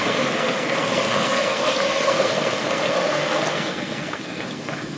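Blended rice-and-cinnamon horchata mixture poured from a blender jar through a strainer into a mixing bowl: a steady liquid stream that thins and fades near the end.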